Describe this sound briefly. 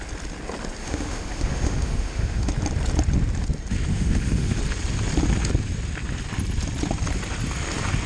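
Mountain bike riding fast down a dirt trail, heard from a camera on the rider's chest: a low rumble of wind on the microphone and tyres on dirt, with frequent knocks and rattles of the bike over bumps.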